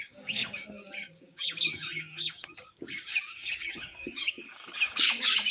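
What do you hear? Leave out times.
A feeding flock of common mynas and house sparrows calling, with sparrow chirps and myna calls overlapping in clusters that rise and fall.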